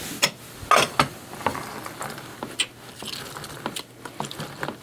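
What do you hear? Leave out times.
Kitchen knife cutting a lemon on a wooden cutting board, with a few sharp knocks on the board.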